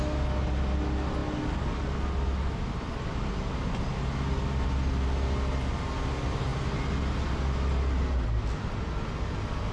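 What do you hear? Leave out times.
Steady vehicle noise with a low engine hum and no speech.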